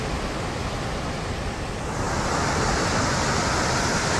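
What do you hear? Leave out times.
Steady rush of flowing river water, an even hiss.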